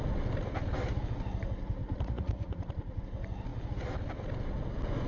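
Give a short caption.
Motorcycle engine running as the bike is ridden along, a steady dense low pulsing.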